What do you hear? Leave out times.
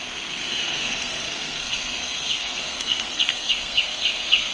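Steady outdoor insect chorus of crickets or cicadas, a dense high-pitched trilling hiss.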